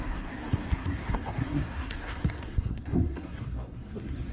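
Light clicks and knocks of a baitcasting reel being handled, over a low steady hum, with one louder knock about three seconds in.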